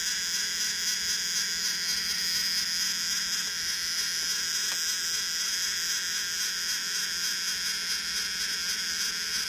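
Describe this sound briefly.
Cicadas singing in a continuous, shrill, high-pitched drone.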